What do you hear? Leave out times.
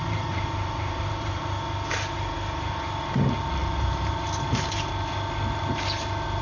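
Steady hum of a running OCA laminating machine and its vacuum supply.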